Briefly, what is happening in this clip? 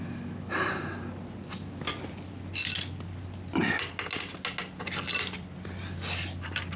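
Aluminium transmission case clinking and knocking against the engine block as it is worked into position for a test fit.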